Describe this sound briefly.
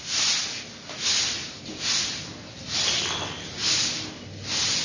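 Soft grass broom sweeping a cement floor in steady strokes.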